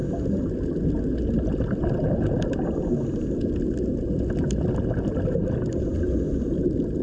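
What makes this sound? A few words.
underwater bubbles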